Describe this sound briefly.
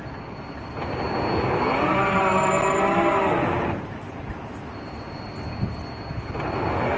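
Slipway launch of a tugboat.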